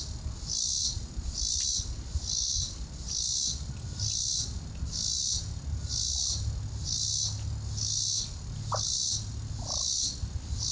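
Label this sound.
insects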